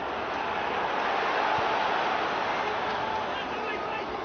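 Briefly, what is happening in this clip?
Football stadium crowd noise.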